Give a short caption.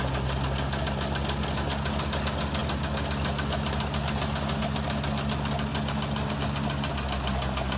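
Oshima RC191 combine harvester's engine running steadily with a fast, even firing rhythm.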